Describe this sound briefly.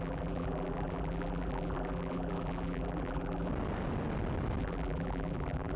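Kart engine running hard at track speed, heard loud and close from a camera mounted on the kart, with the steady rush of air over the microphone.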